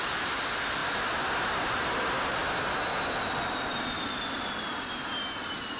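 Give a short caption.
F-16 Fighting Falcon jet engine on a test stand running at full afterburner with a steady roar.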